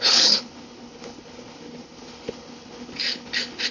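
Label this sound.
hair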